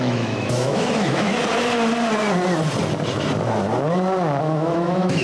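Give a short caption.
Rally cars' engines revving hard as they drive past, the pitch climbing and dropping again several times.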